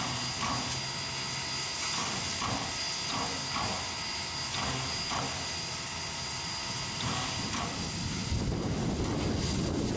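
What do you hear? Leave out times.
Steam locomotive No. 734 hissing steam steadily, with scattered light knocks.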